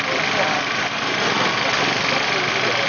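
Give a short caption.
Trials motorcycle engine running steadily at low idle as the rider balances the bike in place, over a dense, even background of noise.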